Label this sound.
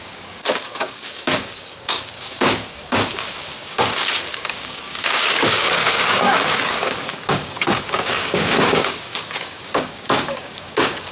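chopping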